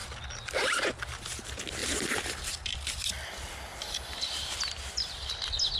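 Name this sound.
zipper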